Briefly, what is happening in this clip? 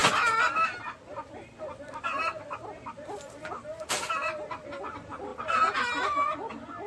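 Pheasants clucking and calling.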